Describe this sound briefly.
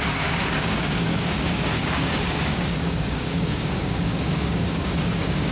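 Steady machinery hum of a ship's machinery space.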